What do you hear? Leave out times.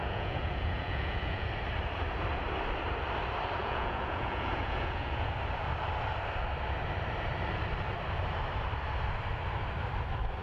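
Jet engines of taxiing airliners, a CRJ-900 regional jet and a Southwest Boeing 737, running at taxi power: a steady rumble and hiss.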